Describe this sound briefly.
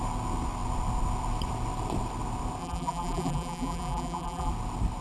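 Off-road pickup truck's engine running steadily as the truck crawls up a steep, rocky hill, short of momentum.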